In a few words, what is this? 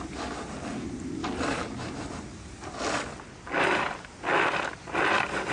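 walnuts on board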